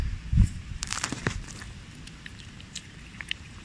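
A cat eating raw meat and chicken from a stainless steel bowl: faint chewing and biting with a few short, sharp clicks and crunches in the first second and a half, then only faint ticks. A low rumble sits under the first second.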